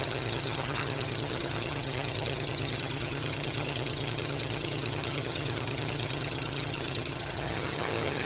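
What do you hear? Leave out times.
Lancair Legacy's six-cylinder piston aircraft engine starting.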